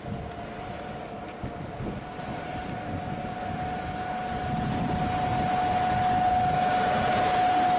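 Siemens EU44 Husarz (Taurus) electric locomotive approaching with an express passenger train, giving a steady high whine that grows louder and dips slightly in pitch near the end as it goes by. Under it, the rumble and hiss of wheels on rail build up.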